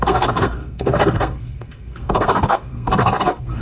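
A metal coin scratching the coating off a scratch-off lottery ticket, in a series of short strokes with brief pauses between them.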